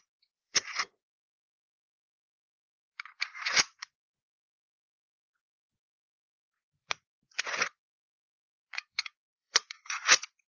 Sound effects > Other mechanisms, engines, machines
Pocket Pistol magazine foley
Magazine reloading of a small pocket pistol. Includes multiple samples in one file